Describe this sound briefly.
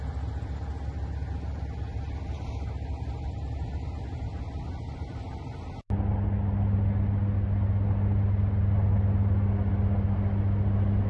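Vehicle engines running steadily.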